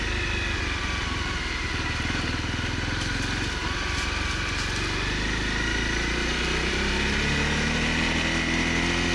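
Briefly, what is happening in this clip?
Honda CRF250L's single-cylinder engine under way on a dirt road.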